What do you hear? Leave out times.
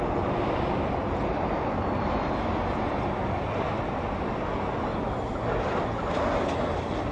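Semi-trucks passing on a highway: a steady rush of tyre and engine noise.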